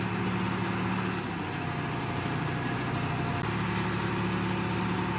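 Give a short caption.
Heavy diesel engine of earthmoving equipment running steadily under work.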